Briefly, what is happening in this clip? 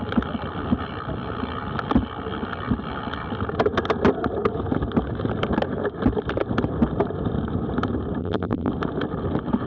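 Mountain bike rolling fast over a rough grass track: a steady rumble of tyres and wind on the microphone.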